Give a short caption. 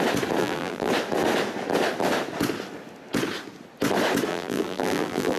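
A 56-shot Funke Weißblinker-Rot Z-1 fanned firework battery firing rapidly.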